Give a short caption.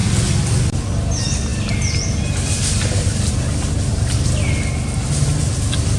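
Outdoor ambience.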